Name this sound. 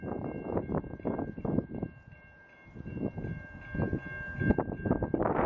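train horn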